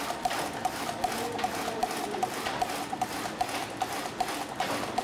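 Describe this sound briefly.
Automatic glove knitting machine running, its knitting carriage traversing the needle bed with a rapid, even mechanical clatter.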